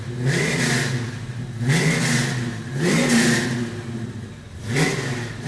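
GM 502 cubic-inch big-block V8 crate engine breathing through ceramic-coated headers and a Flowmaster stainless dual exhaust, revved in short blips about five or six times, each climbing and falling back to a lumpy idle between.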